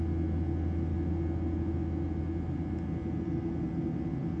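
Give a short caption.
Steady low drone of a Boeing 737-800's CFM56-7B jet engines in flight, heard inside the cabin from a seat over the wing, with a few faint steady whining tones above the rumble.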